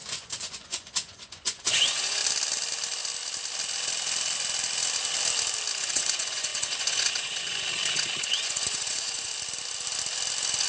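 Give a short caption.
Handheld electric drill running at speed, spinning an old water-pump motor that is working as a generator.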